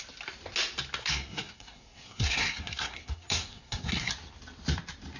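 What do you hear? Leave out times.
Hard plastic parts of a transforming robot toy clicking, snapping and rattling in irregular quick succession as the pieces are folded and locked together into a truck.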